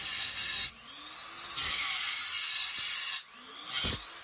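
Electric power tool at work: loud hissing cutting or grinding noise in two stretches, each time it lets go its motor whine rises and then slowly winds down in pitch, with a single thump about three and a half seconds in.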